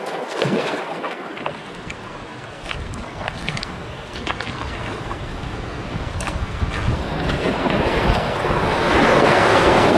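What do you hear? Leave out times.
Water splashing and rushing around a kayak as it is paddled down a shallow river, with repeated paddle splashes.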